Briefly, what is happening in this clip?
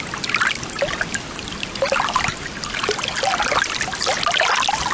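Small waves lapping and splashing against a pebbly lakeshore.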